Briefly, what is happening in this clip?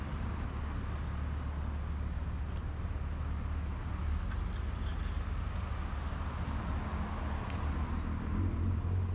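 City street traffic: cars driving past close by, their engine and tyre noise swelling and fading over a steady low rumble.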